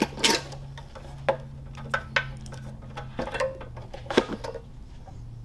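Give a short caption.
Cordless impact wrench running in short spells to undo bolts, among clicks and knocks of metal parts and tools being handled.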